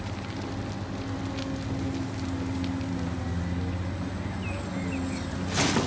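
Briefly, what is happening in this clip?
Large Caterpillar hydraulic excavator's diesel engine running steadily at work.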